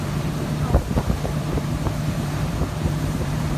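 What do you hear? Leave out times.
Motorboat engine running steadily at towing speed, a constant low drone, with wind buffeting the microphone and the wake churning behind the stern.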